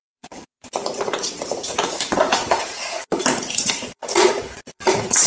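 A kitten and a puppy scuffling over a treat on a hard floor: scattered clicks, taps and scrapes of paws and claws, beginning about half a second in after dead silence.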